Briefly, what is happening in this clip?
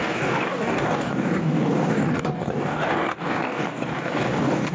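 Skateboard wheels rolling over rough asphalt: a steady rolling noise with occasional sharp clicks.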